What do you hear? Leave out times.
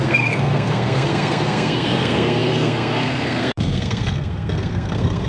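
Military hardware in a string of short cuts.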